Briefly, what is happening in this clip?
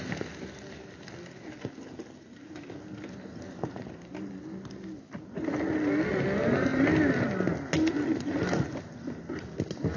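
Electric drive motors of an Extreme X8 power wheelchair whining as it rolls along a rough forest path, the pitch wavering with speed and load.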